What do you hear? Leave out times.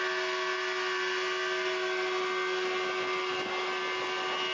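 Robland D630 thickness planer starting up.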